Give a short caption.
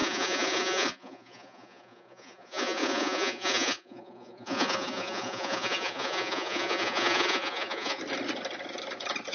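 Drill press with a step drill bit cutting holes in thin stainless steel plate.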